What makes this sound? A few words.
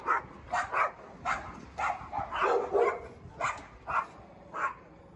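dog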